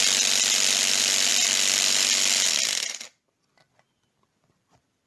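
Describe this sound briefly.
Small electric air compressor with its casing open, switched on off a battery.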